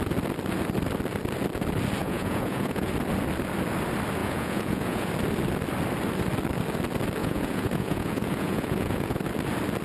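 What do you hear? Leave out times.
DJI F550 hexacopter's brushless motors and propellers, heard from its onboard camera as a loud steady whirr mixed with wind buffeting the microphone in flight.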